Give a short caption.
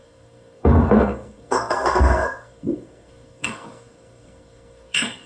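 Glass beer mug set down on a wooden table.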